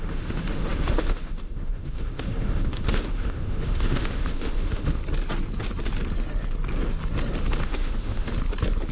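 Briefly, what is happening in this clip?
Electric mountain bike descending a dirt singletrack: tyres rolling and skidding over roots and ruts, the bike rattling and knocking over the bumps, with a constant deep rumble of wind buffeting the microphone.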